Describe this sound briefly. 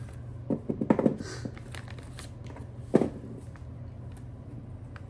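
Plastic packaging bag crinkling and rustling as it is opened and new red polyurethane bushings are taken out.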